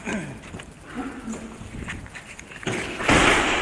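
Footsteps and handling noise from a body-worn camera carried through a doorway. About three seconds in there is a loud, short rush of rustling.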